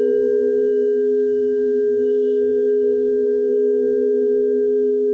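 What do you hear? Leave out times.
A 417 Hz Solfeggio meditation drone: steady pure tones held low in pitch with a slow, gentle pulse.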